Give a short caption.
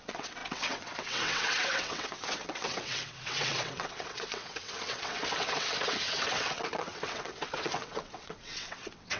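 Irregular rustling with scattered clicks and light knocks: hands working a transport box and the wooden coop's door as quail are moved into the coop.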